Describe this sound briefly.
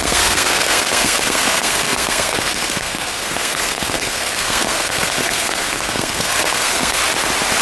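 Heavy rain pouring down on dense foliage, loud and uneven with many close drops.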